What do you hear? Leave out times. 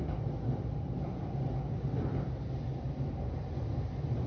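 JR E233-series electric train running, heard from inside the cab.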